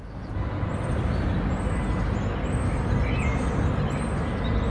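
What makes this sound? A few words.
ambience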